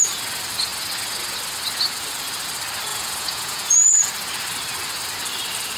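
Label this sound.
cedar waxwing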